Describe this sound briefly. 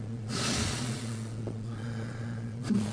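A man breathing loudly in long, heavy breaths.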